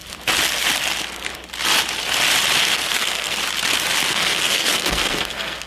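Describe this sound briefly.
Clear plastic shipping bag crinkling and rustling as a purse is pulled from a cardboard box and unwrapped, in irregular stretches with a few sharp crackles and short pauses.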